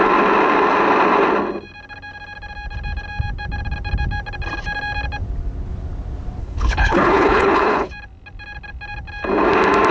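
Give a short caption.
Small electric motor's harsh buzz with a steady high whine, as from a model boat carrying a camera at water level.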